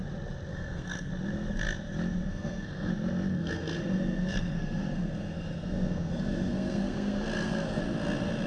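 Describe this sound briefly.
Dirt bike engine running, the throttle opening and closing so the engine note rises and falls, with a few sharp clicks and knocks mixed in.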